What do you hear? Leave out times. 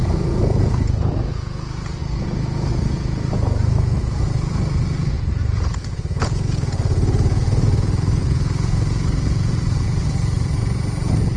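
Suzuki Gixxer motorcycle's single-cylinder engine running steadily while riding a rough dirt track, under a heavy low rumble, with a few brief knocks and rattles from the bumpy ground.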